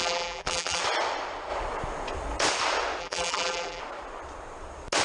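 Six pistol shots at uneven spacing, two fired in quick succession about half a second in, each followed by a trailing echo.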